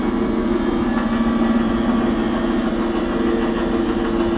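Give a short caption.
A steady low electrical hum.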